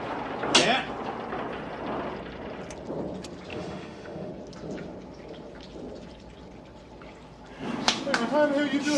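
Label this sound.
machine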